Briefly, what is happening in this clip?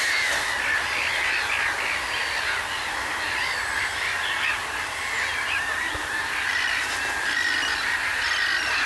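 A flock of gulls, largely black-headed gulls, calling without a break: a dense chorus of overlapping harsh calls.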